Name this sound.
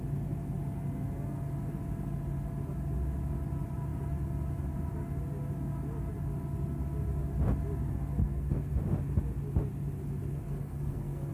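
heavy machinery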